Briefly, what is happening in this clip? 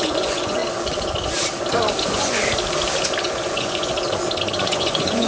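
Background chatter of several people's voices, overlapping and with no clear words, and a rapid high-pitched rattling above them.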